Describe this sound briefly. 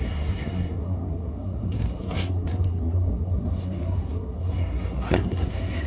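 Steady low electric hum of an open freezer running, with a few faint clicks and two short soft rustles as the person leaning into it shifts.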